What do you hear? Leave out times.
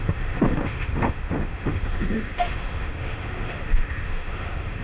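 Wind buffeting an action camera's microphone while kiteboarding, over the rush and splash of chop against the board.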